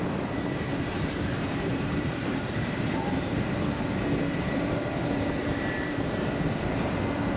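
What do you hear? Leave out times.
Airbus A320neo-family airliner's twin jet engines at takeoff thrust during the takeoff roll.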